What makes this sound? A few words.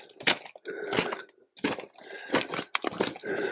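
footsteps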